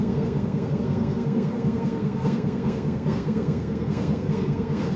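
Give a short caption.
LiAZ-677M bus's V8 petrol engine idling steadily while the bus stands still, heard inside the cabin as an even low hum.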